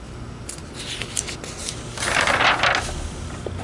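A glossy magazine page being turned by hand. A few short paper crackles come as the page is lifted, then a louder swish of the page sweeping over comes a little past two seconds in.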